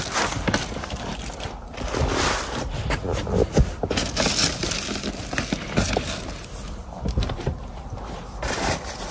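Irregular light knocks, taps and rustles of handling inside a car, beginning with a foil bubble windscreen sunshade being pressed into place. One sharper knock comes about three and a half seconds in.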